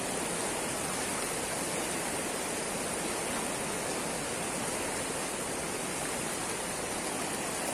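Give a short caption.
Steady rushing of swift river water pouring over a concrete weir, an even wash of noise that does not let up.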